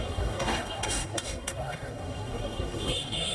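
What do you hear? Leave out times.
Metal spatula scraping and knocking on a large iron griddle, with oil and food sizzling, amid street noise and voices.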